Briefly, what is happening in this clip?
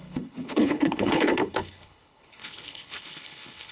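Water from a hose spray wand hitting the steel deck of a finish mower, over a steady low hum.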